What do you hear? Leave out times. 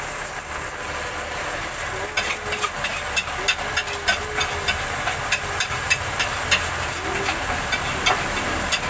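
Fried rice frying in a wok with a steady sizzle, while a metal spatula clanks and scrapes against the wok in quick, irregular strikes.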